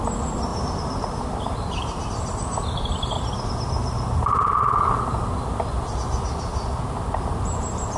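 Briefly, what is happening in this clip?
Great spotted woodpecker drumming.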